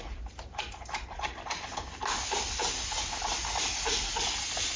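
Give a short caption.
Hand-held spray bottle misting an orchid's leaves.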